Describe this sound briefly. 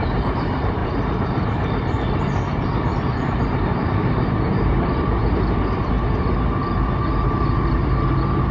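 CSX freight train's diesel locomotives approaching on the main line, a steady low rumble that grows slowly louder as it nears.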